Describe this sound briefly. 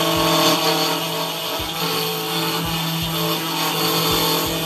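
Genmitsu PROVerXL 4030 V2 desktop CNC router cutting wood: a steady hum under the machine's whine, which changes pitch in steps as the axes move.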